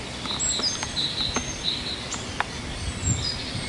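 Outdoor ambience of small birds chirping repeatedly, with a few short, thin high whistles, over a steady background hiss. A low rumble rises briefly about three seconds in.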